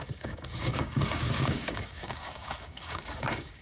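Paper banknotes and a clear plastic cash pocket being handled: crisp rustling with a run of small taps and clicks, and one sharper click about three and a half seconds in.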